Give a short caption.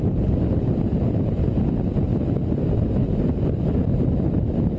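Motorcycle riding at steady road speed: a loud, even rush of wind on the microphone over the engine and tyre noise, with no change in pace.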